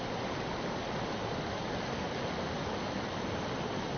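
Fast-flowing river rushing over rocks and rapids, a steady even rush of water.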